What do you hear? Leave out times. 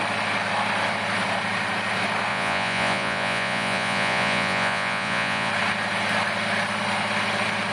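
Heavy machine engine running at a steady speed.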